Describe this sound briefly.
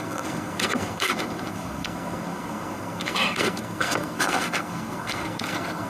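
Irregular, scattered light clicks and rustles of handling as a wrist and hand move close to the microphone, over a low steady room background.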